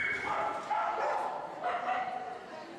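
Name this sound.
dog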